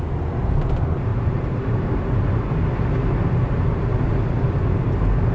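Steady road and engine rumble heard from inside the cabin of a car cruising on a highway.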